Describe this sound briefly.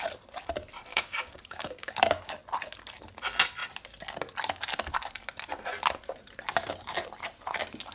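Labrador retriever crunching and chewing small hard dog biscuits: a dense, irregular run of crunches.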